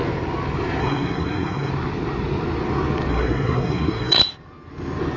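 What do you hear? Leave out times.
Steady low outdoor rumble with no clear pitch.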